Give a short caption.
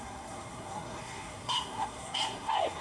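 Black swan cygnets calling.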